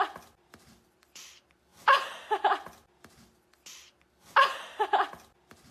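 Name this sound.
voice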